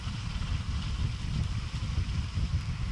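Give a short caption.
Wind buffeting a moving action camera's microphone as a rough, steady rumble, with mountain bike tyres rolling over a loose gravel track beneath it.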